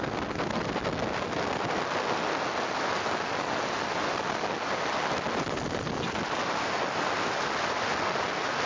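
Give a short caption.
Loud, steady rush of wind buffeting the microphone of a camera moving fast down a road.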